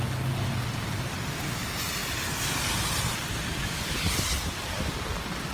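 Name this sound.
rain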